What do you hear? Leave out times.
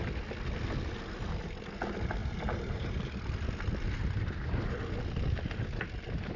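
Wind rushing over an action camera's microphone as a Specialized Stumpjumper mountain bike descends a dry dirt trail at speed, a steady low rumble with tyre noise on dirt and gravel. Scattered short rattles and knocks from the bike come through as it goes over bumps.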